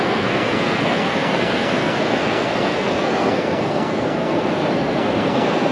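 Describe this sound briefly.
Ocean surf breaking and washing up a sand beach: a steady rush of water that swells and eases gently as each wave comes in.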